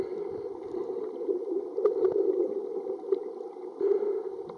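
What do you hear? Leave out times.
Muffled underwater water noise picked up by a submerged camera in its waterproof housing, a rushing sound that swells and fades irregularly as the camera moves through the water.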